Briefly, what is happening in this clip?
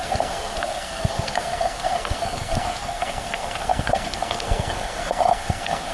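Muffled underwater ambience picked up by a submerged camera: a steady dull hum and low rumble, with frequent small clicks and knocks throughout.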